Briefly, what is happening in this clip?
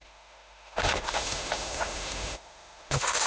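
A car tyre crushing a series of objects on pavement in separate short clips: loud bursts of crunching and cracking, cut off abruptly between clips.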